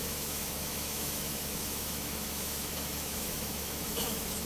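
Steady engine and tyre noise heard inside the cab of a truck driving on a wet road: a constant low hum under an even hiss.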